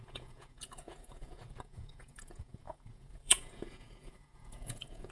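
A man chewing food close to the microphone: scattered soft mouth clicks and smacks, with one sharper click about three seconds in.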